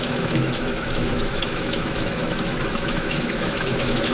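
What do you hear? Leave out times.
Cold tap water running from a faucet onto a gloved hand and splashing into a stainless steel sink.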